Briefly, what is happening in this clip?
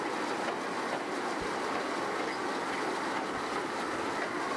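Hythe Pier Railway's small electric train running along the pier track, its wheels rattling on the rails.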